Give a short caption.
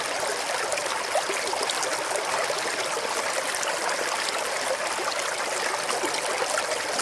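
River water running and trickling, a steady even rush.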